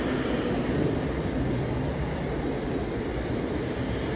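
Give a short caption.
Thameslink Class 700 electric multiple unit running past a station platform.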